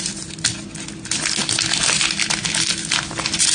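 Foil trading-card pack wrapper crinkling as it is handled, with a few light clicks at first and a denser crackle from about a second in.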